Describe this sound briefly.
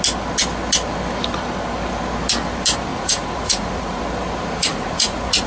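Black flint struck repeatedly with a handmade steel striker to throw sparks. About twenty short, sharp, high-pitched strikes come in quick runs of two to four, with brief pauses between the runs.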